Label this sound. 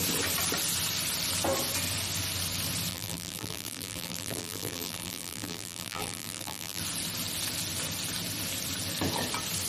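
frying food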